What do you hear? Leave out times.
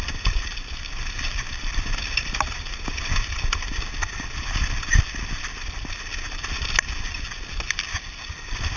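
Mountain bike rattling down a rough gravel and stone track at speed: a steady rumble of tyres and wind buffeting the camera microphone, broken by sharp, irregular clicks and clacks as the bike jolts over stones.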